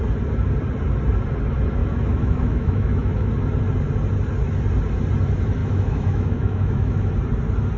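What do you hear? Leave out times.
Steady low vehicle rumble, heard from inside a car.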